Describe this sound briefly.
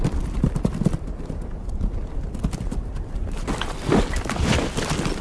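Hooves of bharal (blue sheep) clattering on rock and loose stones as they chase across a steep slope, a quick run of knocks.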